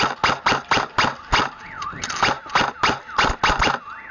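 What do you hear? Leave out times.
Airsoft guns firing.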